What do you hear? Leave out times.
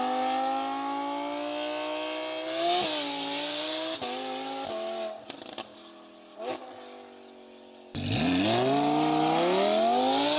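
Audi R8 GT's V10 through a titanium exhaust with equal-length headers.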